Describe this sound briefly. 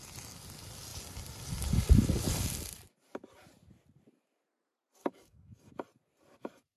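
A wood fire under a cast-iron cauldron, hissing and crackling.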